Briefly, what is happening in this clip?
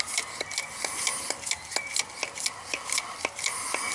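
Rapid metallic clicking of hand tools being turned on a copper refrigerant line tube. It comes in two long runs, with a louder scraping burst in the pause between them.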